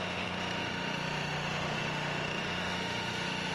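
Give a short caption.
Gasoline pressure washer's small engine running steadily under load, with the hiss of the high-pressure water jet spraying.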